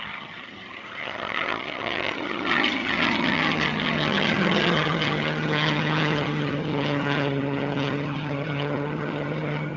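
Aerobatic propeller plane's engine and propeller running at high power. The sound grows louder, its pitch falls between about two and four seconds in, and then it holds steady.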